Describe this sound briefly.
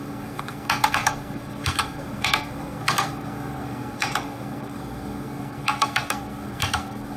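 Typing on a compact mechanical keyboard with linear red switches.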